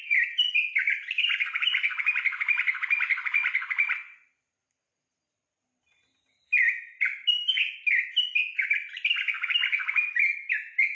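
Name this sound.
bulbul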